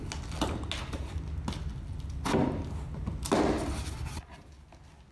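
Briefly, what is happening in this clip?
A long cardboard box being cut open and handled: scraping and rustling of cardboard, with several sharp knocks.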